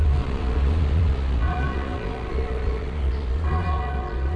cologne, south, severinskloster, verkehr und tauben - koeln, sued, severinskloster, glocken
mittagsglocken von st. severin, schritte und radfahrer
soundmap nrw - social ambiences - sound in public spaces - in & outdoor nearfield recordings